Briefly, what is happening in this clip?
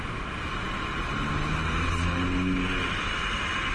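Steady hiss of passing road traffic.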